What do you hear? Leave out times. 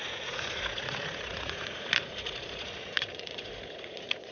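OO gauge model diesel shunter running along the track with a faint, steady motor whir, and about half a dozen sharp clicks as the train rolls by.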